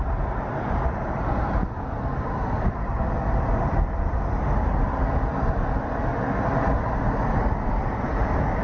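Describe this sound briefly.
Steady road and engine noise heard from inside a moving car.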